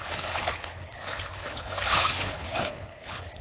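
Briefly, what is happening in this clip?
Hands groping in shallow muddy water, with irregular sloshing and small splashes and the rustle of water hyacinth being pulled aside.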